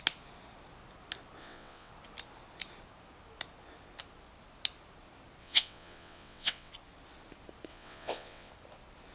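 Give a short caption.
Pressure flaking: an antler tine pecking out the side notches of an Edwards chert arrowhead, small flakes snapping off the stone. About a dozen sharp clicks at uneven intervals, over a steady hiss.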